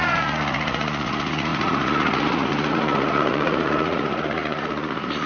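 Sikorsky CH-148 Cyclone twin-turboshaft helicopter flying past, a steady low hum of engines and rotor with a thin high whine over it. A brief high-pitched call cuts in near the end.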